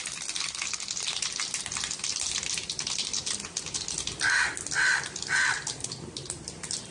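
Mustard seeds, cumin and dried red chillies crackling and spluttering in hot oil in an aluminium kadai, the popping thinning out towards the end. A little past halfway come three short high tones about half a second apart.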